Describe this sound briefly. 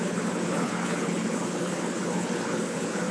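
Industrial cooker-mixer running as its agitator stirs a batch of ground taco meat: a steady machine hum with a thin, constant high whine above it.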